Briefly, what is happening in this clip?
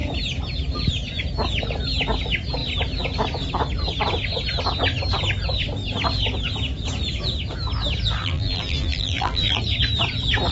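Flock of chickens with half-grown chicks peeping constantly.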